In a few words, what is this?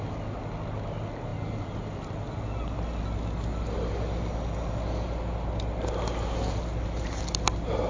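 ambient rumble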